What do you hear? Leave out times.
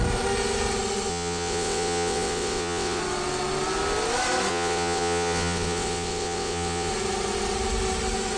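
Multirotor drone's electric motors and propellers whining steadily, heard close up from a camera on board.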